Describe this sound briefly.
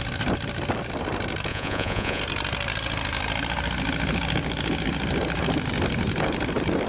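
International 284 compact tractor's engine running as the tractor is driven, its note rising and falling a little.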